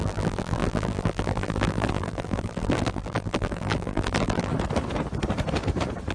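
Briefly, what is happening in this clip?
Hurricane-force wind blowing hard over a phone microphone, a continuous dense rumble and rush that never lets up, with wind-driven rain.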